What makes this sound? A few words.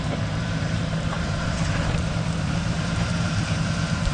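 SUV engine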